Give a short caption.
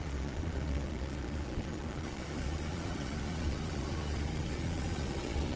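Kobelco SK200 hydraulic excavator's diesel engine running steadily under working load as it digs and swings.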